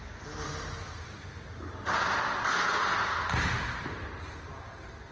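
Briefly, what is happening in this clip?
Dumbbell snatches.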